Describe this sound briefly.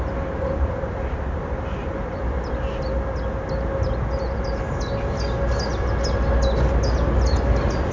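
Electric freight train of tank wagons approaching.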